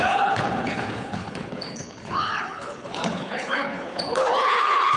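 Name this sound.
basketball game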